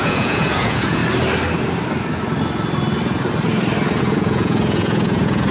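Street traffic: motor scooters and cars passing, with a scooter's engine growing louder in the second half as it passes close.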